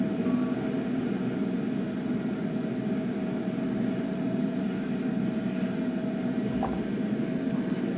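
Steady road and engine noise inside a van driving along a highway: an even low rumble with a faint hum. Two short clicks near the end.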